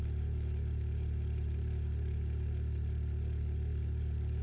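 Six-horsepower outboard motor running steadily, a constant low hum.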